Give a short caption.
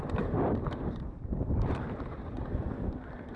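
Wind buffeting the microphone of a mountain bike's on-board camera while the tyres roll over packed dirt jumps, with scattered clicks and rattles from the bike.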